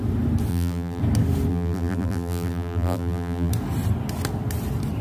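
A steady low rumble, with a few light clicks and taps as hand tools are picked up and handled on the workbench.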